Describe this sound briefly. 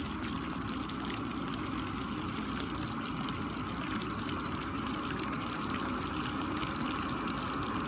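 Steady bubbling of air rising from submerged aeration hoses and breaking the surface of a fish pond, driven by an air compressor or blower.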